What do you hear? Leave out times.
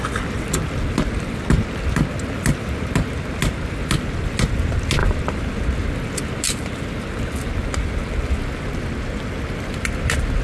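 Hand-held stones knocked together.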